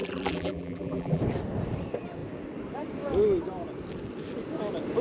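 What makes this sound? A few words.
handling noise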